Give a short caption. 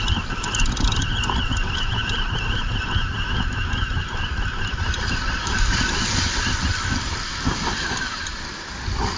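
Spinning reel being cranked to wind a hooked fish in through the surf, its gears giving a steady high whir, over wind buffeting the microphone.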